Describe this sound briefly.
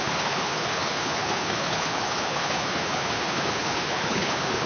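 Steady rain falling: an even hiss of many drops hitting a surface, with no thunder or other events.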